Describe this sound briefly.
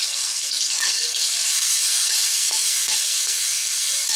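Sliced onions sizzling loudly in hot oil in a large metal karahi, with a metal spatula stirring and striking the pan in four sharp clinks.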